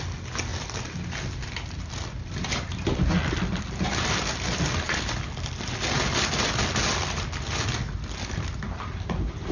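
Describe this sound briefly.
Maltese puppies playing in a pen: paws scrabbling and the nylon play tunnel and bedding rustling and crinkling in irregular bursts.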